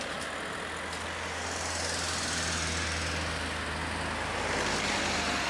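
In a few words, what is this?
level crossing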